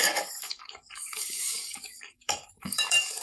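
Spoons scraping and clinking on a serving platter and bowls during a meal of plov, with a cluster of sharp clinks in the second half.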